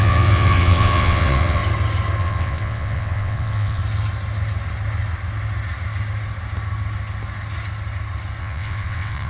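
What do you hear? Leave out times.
Union Pacific coal train rolling past on the rails, a deep steady rumble that fades gradually as it goes by and moves away.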